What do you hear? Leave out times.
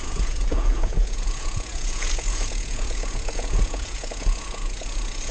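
Mountain bike rolling down a bumpy dirt trail: the rear freehub buzzes in spells while coasting, with the chain and bike rattling over the bumps and a low rumble throughout.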